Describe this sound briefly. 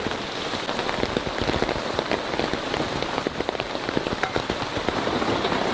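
Heavy rain falling steadily on a tent, with drops from overhanging trees striking its broad fabric.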